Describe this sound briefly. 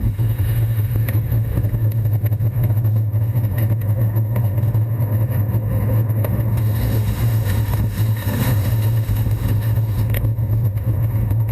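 Loud, steady low rumble of a bicycle riding over wet streets, picked up through a handlebar-mounted GoPro Hero 2 in its housing.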